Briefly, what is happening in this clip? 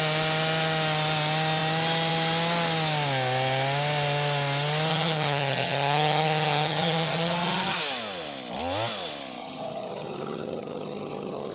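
Stihl MS170 two-stroke chainsaw idling.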